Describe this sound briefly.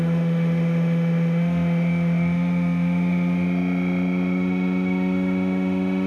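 Small two-stroke outboard motor running.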